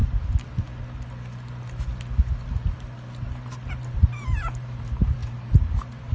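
Jack Russell puppy giving a short high whimper that falls in pitch, a little past halfway, amid soft bumps and small clicks from the puppies being handled at the milk bowl.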